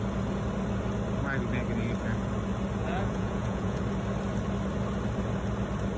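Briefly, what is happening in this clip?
Heavy truck diesel engine running steadily with a deep, even hum.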